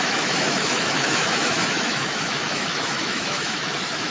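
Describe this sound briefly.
Heavy rain and rushing floodwater.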